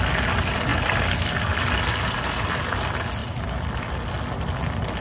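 Dry cellophane (mung bean) noodles sizzling and crackling as they puff up in hot oil in a small saucepan. The dense crackle eases a little in the second half.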